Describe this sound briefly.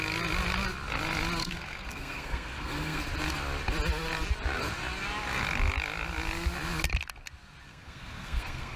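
Motocross bike engine revving hard, pitch climbing and falling with throttle and gear changes, heard from a camera on the rider, with knocks from the rough track.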